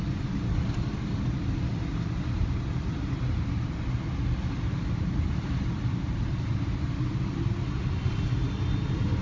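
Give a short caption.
Steady low rumble of a Boeing 777 taxiing, heard inside the cabin.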